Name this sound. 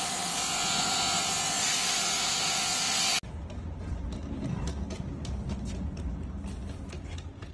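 bench grinder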